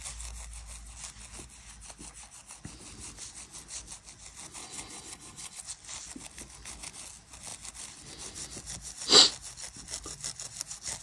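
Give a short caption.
Fast, continuous abrasive rubbing strokes on the guitar during setup work.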